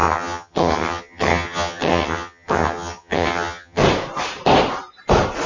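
Feet landing on the floor again and again as a person jumps both feet forward and back from a plank: a series of thuds, about one and a half a second.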